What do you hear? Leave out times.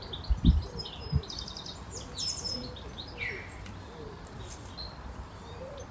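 Outdoor birdsong: several wild birds chirping and whistling throughout.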